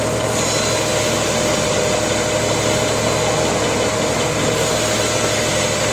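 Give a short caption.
Large band sawmill running steadily as its blade cuts lengthwise through a big trembesi log, a constant machine hum with a steady high tone and no change in pace.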